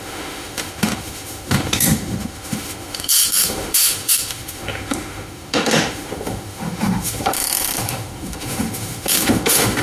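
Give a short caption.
Small hand tools working on a steering-column light switch: scattered metal clicks and taps as screwdrivers are set against the switch and screws are turned.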